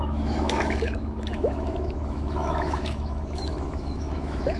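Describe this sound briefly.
Small splashes on the water and handling of fishing tackle, with scattered clicks and rustles over a steady low hum.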